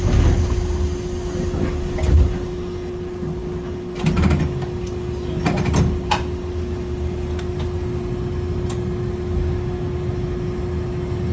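Hankai Tramway type 701 streetcar running, heard from inside: a steady hum over low rumble, with a few sharp knocks about four and a half and five and a half seconds in.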